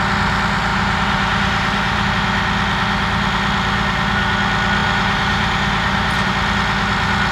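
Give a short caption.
Harsco ballast tamper's diesel engine running steadily with a low drone.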